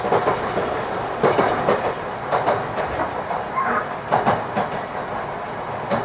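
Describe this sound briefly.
Inside a running JR Kyushu 813 series electric train car: a steady rolling rumble of wheels on rail with irregular clattering over rail joints.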